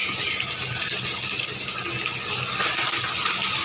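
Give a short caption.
Marinated chicken tikka pieces deep-frying in oil in a kadai, a steady sizzle with small scattered crackles. The oil is kept only moderately hot so the meat cooks through.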